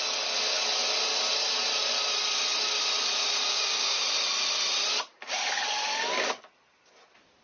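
Power drill boring a hole into the end grain of a wooden curtain rod with a wood drill bit. It runs steadily, stops for a moment about four and a half seconds in, runs again briefly with a rising whine as it speeds up, then stops.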